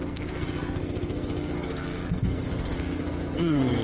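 A steady, low mechanical hum at an even pitch, like an engine idling. A short low thump comes about two seconds in.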